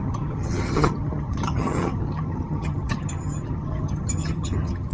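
Two people slurping and chewing instant noodles, with short slurps about one and two seconds in and small wet mouth clicks between.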